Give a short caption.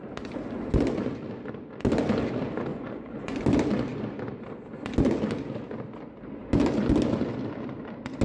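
A multi-shot fireworks battery firing shot after shot.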